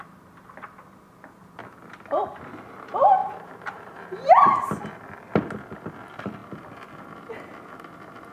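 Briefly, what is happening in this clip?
A woman's short wordless vocal sounds, exclamations and laughs, in several bursts over a faint steady hum.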